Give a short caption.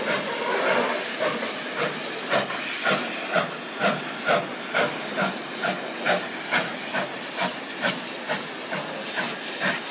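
Narrow-gauge steam locomotive, a D&RGW K-37 class 2-8-2, rolling slowly past with a freight car and hissing steam.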